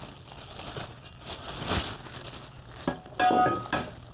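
Clear plastic packaging bags crinkling as parts are handled and unwrapped. About three and a half seconds in there is a louder short clatter with a brief ring, followed by a sharp click.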